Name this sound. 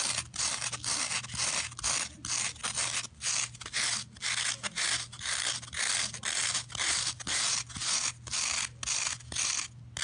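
floral foam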